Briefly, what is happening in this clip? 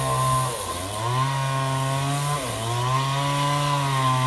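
Sawmill saw cutting through a trembesi (rain tree) log, the machine's pitch rising and falling as the load on the cut changes.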